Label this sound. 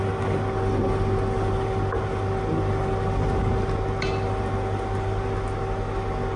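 wooden spoon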